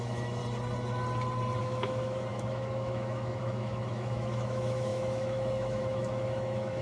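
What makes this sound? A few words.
pottery wheel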